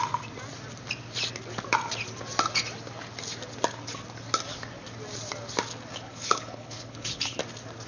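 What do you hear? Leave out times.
Pickleball rally.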